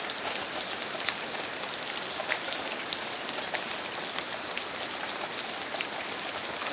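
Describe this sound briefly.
Rain pattering.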